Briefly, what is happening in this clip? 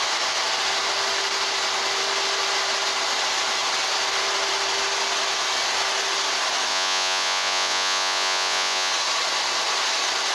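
Electric chainsaw running steadily while cutting small feather hash marks into a wooden owl carving.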